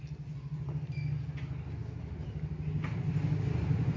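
A motor vehicle engine running steadily: a low pulsing rumble that grows a little louder toward the end.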